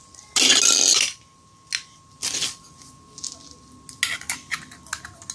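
Light plastic clicks and taps from a clear plastic toy egg being handled, with a quick run of clicks in the last second and a half. A single short, loud burst of noise about half a second in.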